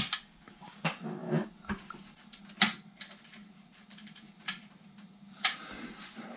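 Scattered sharp clicks and knocks, roughly one a second, from the camera and bench items being handled, over a faint steady hum.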